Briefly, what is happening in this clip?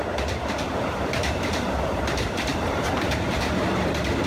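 Diesel-hauled container freight train running through at speed.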